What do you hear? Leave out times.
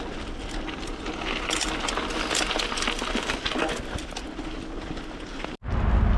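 Footsteps crunching and scuffing over stony, brushy ground, an irregular run of clicks and crackles.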